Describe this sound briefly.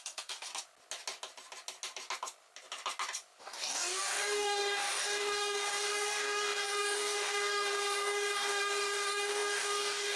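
Scraping strokes of a putty knife spreading wood filler over a pine board.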